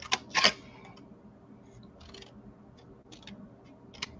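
Small scissors snipping through cardstock to cut a square out of a corner. Two louder snips come just under half a second in, then a few fainter ones.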